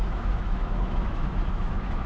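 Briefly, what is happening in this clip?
Chevrolet Suburban with its 5.3-litre V8 on a test drive, heard from inside the cabin: a steady rumble of engine and road noise.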